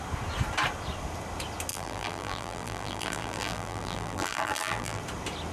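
Light clicks and scrapes of a steel coat-hanger hook and cable being worked under a motorcycle's fuel tank, with one louder scrape lasting about half a second a little past the middle.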